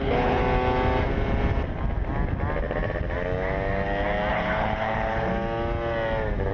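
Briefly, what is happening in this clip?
Gilera Runner FX scooter's 172cc single-cylinder two-stroke engine running hard on track.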